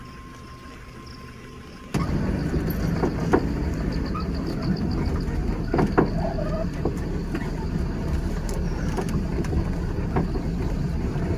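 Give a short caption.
A faint steady high tone over quiet forest air.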